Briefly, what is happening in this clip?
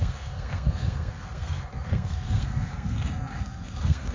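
Wind buffeting the microphone in irregular low gusts over the steady running of a large Fendt tractor working a field with a seeding implement.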